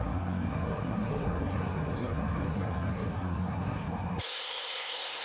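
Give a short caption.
Flexwing microlight trike in flight.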